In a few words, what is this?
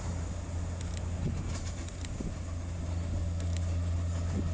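train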